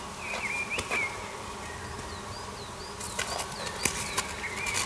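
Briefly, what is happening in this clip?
Stones knocking and clacking now and then as they are set down by hand into a small fire ring.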